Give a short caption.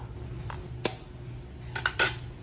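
Food-prep handling noises at a stainless steel mixing bowl as ingredients go in: a few sharp clinks.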